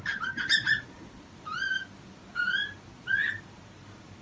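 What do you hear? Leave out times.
Cockatiel calling.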